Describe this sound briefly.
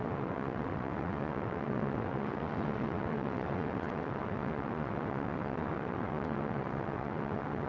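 A steady, even rush of outdoor background noise.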